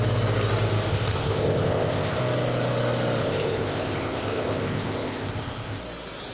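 Mahindra Thar's engine held at high revs as the SUV churns through deep mud, with the revs falling away about five and a half seconds in.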